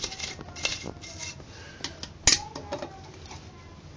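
Toothbrush bristles scrubbing an ant nest (formicarium) in short quick strokes, with one sharp knock about two and a half seconds in.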